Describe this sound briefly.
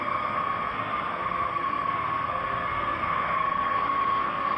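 B-52H bombers' TF33 turbofan jet engines running as the aircraft taxi: a steady high whine over a broad rushing noise.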